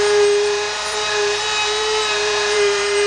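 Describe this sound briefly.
Harbor Freight rotary tool on speed 4 with a small wire brush bit, running steadily against 2000-grit-sanded iron to scratch its surface. A steady motor whine sits over the scratchy hiss of the wire bristles on the metal.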